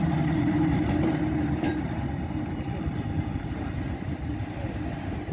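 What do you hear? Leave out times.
MÁV class 431 (V43) electric locomotive rolling slowly past at close range: a steady hum from its motors and cooling fans, with a few sharp clicks from the running gear.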